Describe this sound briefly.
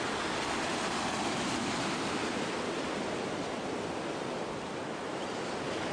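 Sea surf: waves breaking and washing up the beach in foam, the noise swelling and easing as each wave comes in, with wind buffeting the microphone.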